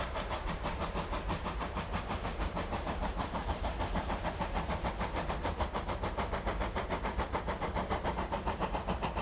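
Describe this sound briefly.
Wagons of a goods train rolling past, wheels clicking over the rail joints.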